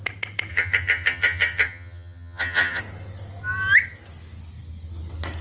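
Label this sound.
parakeet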